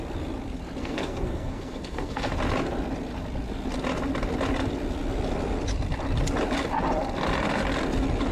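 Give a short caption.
Mountain bike riding a dirt trail: low wind rumble on the microphone, the tyres humming steadily on the dirt, and frequent sharp rattles and clacks from the bike over bumps.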